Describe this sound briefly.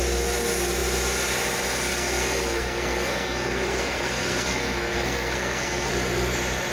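Liebherr 936 crawler excavator's diesel engine running steadily as the machine swings round and digs with its bucket: a continuous low drone with a steady hum above it.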